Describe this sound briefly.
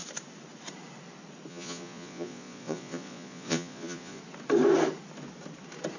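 Hands handling a plastic box and pressing masking tape down onto its edges: scattered light taps and rubs.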